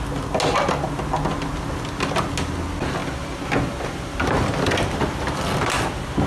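Clear plastic packaging crinkling and rustling as it is handled and pulled off a statue, with scattered sharp crackles about once or twice a second.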